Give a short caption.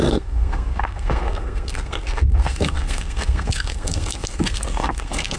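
Close-miked eating: someone bites and chews flaky pastry, with many small crunches and chewing clicks. Foil baking cups crinkle as they are handled.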